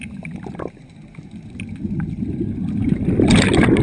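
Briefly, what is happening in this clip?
Scuba breathing through a regulator, heard underwater.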